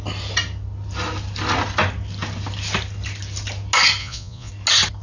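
Metal spoon stirring and scraping through chicken pieces in a yogurt marinade in a ceramic bowl, with a few sharp clinks against the bowl, the loudest about four seconds in. A steady low hum runs underneath.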